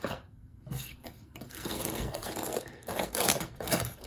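Thin plastic wrapping crinkling and rustling as it is pulled off a rolled diamond painting canvas. Quiet for about a second, then the rustling builds, loudest near the end.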